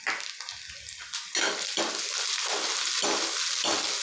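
Chopped onions sizzling in hot oil in a kadai, stirred with a steel spatula that scrapes the pan in repeated strokes. The sizzle grows much louder about one and a half seconds in.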